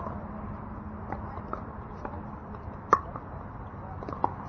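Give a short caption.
Pickleball paddles striking a plastic ball during a rally: a string of sharp, short pocks.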